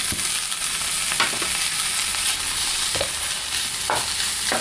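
Onion and spice masala sizzling steadily in a stone-coated nonstick pan, with a wooden spatula scraping and tapping against the pan a handful of times as shredded cooked chicken is stirred in.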